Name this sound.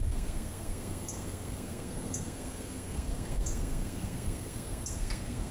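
bird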